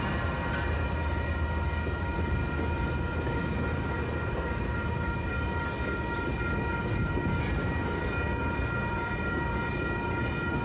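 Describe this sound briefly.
Diesel-hauled passenger train running past.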